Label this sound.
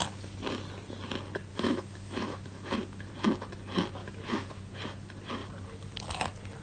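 starch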